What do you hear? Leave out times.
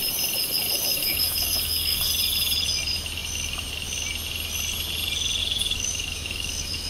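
Night insects chirping in a steady chorus of evenly repeating pulses, over faint scattered rustling and snuffling from wild boar foraging on the ground.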